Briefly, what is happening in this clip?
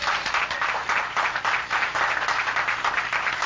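Audience applauding.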